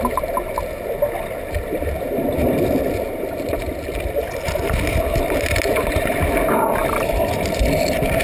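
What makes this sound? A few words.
underwater water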